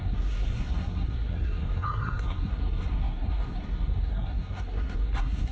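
Steady low outdoor rumble, with a short tonal sound about two seconds in and a few light clicks near the end.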